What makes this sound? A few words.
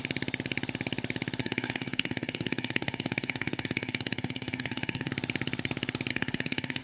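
tiller engine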